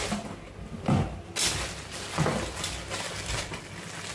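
Unpacking sounds: a stainless steel kit and its plastic wrapping handled out of a cardboard box, giving a few light knocks and rustles, with the sharpest clicks about a second and one and a half seconds in.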